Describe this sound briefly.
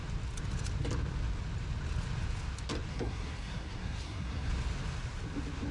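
Knife slicing potatoes over a saucepan, the pieces dropping into the pan with a few sharp knocks spread through, over a steady low rumble.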